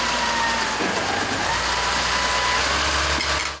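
Heavy snow-clearing machinery, a front loader working beside a dump truck, running steadily: a low engine rumble with a faint steady whine above it, and a couple of light knocks near the end.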